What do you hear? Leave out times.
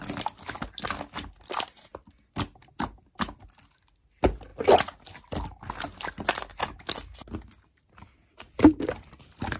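White slime being stretched, folded and pressed between the fingers, giving dense, irregular crackling and popping clicks in runs with short pauses between handfuls.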